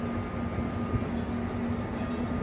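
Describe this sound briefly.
ÖBB Class 1116 Taurus electric locomotive at the head of a Railjet moving off slowly. It gives a steady electric hum with faint whining tones that rise in pitch as it picks up speed, the traction-converter 'singing' these locomotives are known for.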